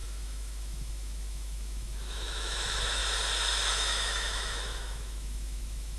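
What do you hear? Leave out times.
Slow, heavy sleep breathing.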